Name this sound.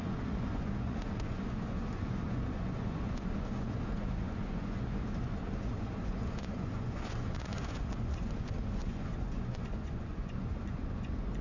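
car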